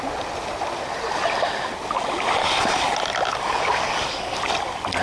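Creek current running, broken by scattered splashes and clicks as a hooked rainbow trout thrashes near the surface during the fight, most of them around halfway through and again near the end.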